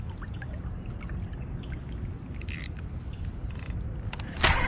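River water running around a wader's legs as a low steady rumble, with scattered faint clicks and ticks from a spinning reel being handled. A brief louder burst of water noise comes near the end.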